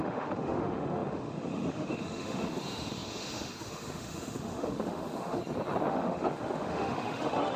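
Vehicle travelling along a road: a steady, loud, rough rush of engine and road noise.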